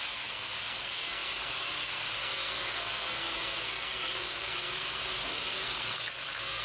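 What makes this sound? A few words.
blower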